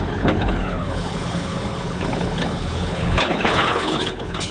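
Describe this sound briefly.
Komatsu HB 215 LC hybrid excavator running steadily, with its TMK MultiGrab M grapple knocking and scraping against granite boulders as it handles them, in several clusters of clatter.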